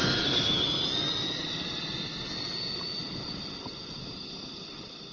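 Arrma Outcast 1/5-scale RC truck at full speed, its brushless electric motor and drivetrain giving a high whine that rises in pitch as it accelerates. The sound fades steadily as the truck pulls away.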